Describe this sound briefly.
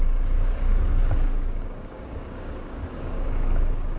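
Jeep SUV driving slowly down a rutted dirt trail, heard from the hood as a heavy low rumble of engine, tyres and wind on the microphone that swells and drops several times.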